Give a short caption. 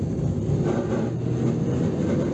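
Datsun On-Do's 1.6-litre engine and manual gearbox heard from inside the cabin as the car pulls away and drives off.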